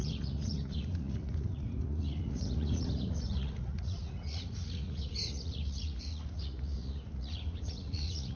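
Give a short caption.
Small birds chirping rapidly and repeatedly in short high notes, with occasional wing flaps from feral rock pigeons feeding, over a steady low rumble.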